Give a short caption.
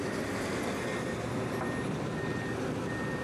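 Komatsu PC800LC hydraulic excavator's diesel engine and hydraulics working under load through a full dig, swing and dump cycle with its 7.5 m³ bucket, the engine note rising and falling as the loads change.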